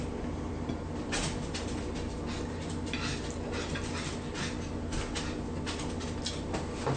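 Cutlery clinking and tapping against dishes in a few scattered light taps, over a steady low hum.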